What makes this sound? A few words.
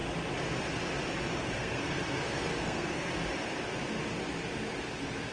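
jet engine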